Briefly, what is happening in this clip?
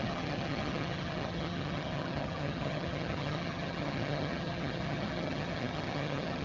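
Wind rumbling on the microphone over a steady wash of ocean surf.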